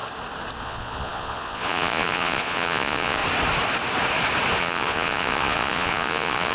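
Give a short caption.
Heavy rain pouring onto a pond and garden in a summer storm.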